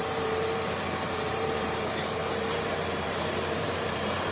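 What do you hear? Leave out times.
Diesel engines of a hydraulic excavator and a dump truck running steadily, with a steady whine over a low hum.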